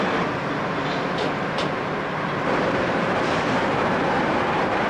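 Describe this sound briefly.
Steady rumble and hiss aboard a large passenger car ferry under way, with faint steady hum from its engines and ventilation.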